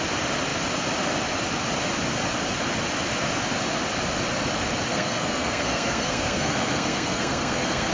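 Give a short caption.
A tall waterfall's water plunging and crashing down the rock face, a steady, unbroken rush.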